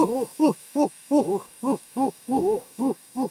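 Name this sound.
animal call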